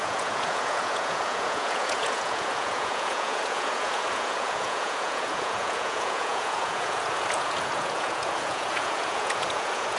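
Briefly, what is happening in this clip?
Shallow river running over rocks: a steady rushing of water.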